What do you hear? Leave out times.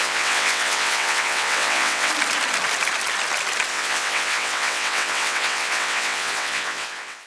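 Audience applauding steadily as the band's last note dies away.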